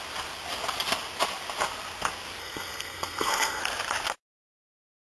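Footsteps on dry fallen leaves and ground, about two or three a second, coming closer, then a few loud clicks close by before the sound cuts off abruptly.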